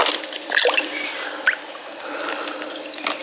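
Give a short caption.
Shallow river water splashing and dripping in short, irregular splashes, several in quick succession early on and a few sparser ones after.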